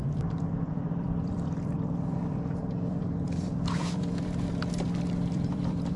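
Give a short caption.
Motorboat engine running steadily.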